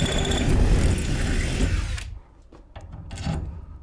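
Electric drill running for about two seconds, boring a hole through the greenhouse door's metal frame profile, then stopping, followed by a few light clicks as parts are handled.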